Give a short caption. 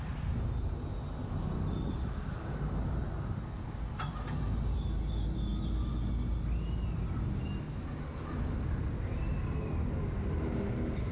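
Busy road traffic: motorbike and car engines running and passing in a steady low rumble.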